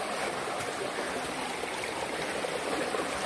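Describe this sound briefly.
Shallow rocky stream running over and between boulders in small cascades.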